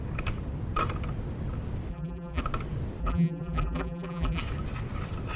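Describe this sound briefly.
Light, irregular clicks and taps of the AK trigger and disconnector parts against the receiver as they are worked into place by hand.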